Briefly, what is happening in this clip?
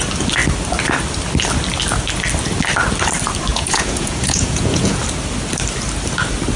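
A Chinese crested dog chewing something crunchy.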